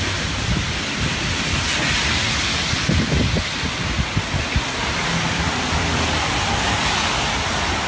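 Steady hiss of a wet city street: rain and traffic noise on wet pavement. A few short low thumps come about halfway through.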